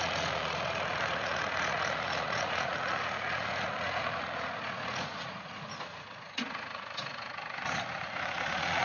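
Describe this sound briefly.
Mahindra 585 DI tractor's four-cylinder diesel engine running under load.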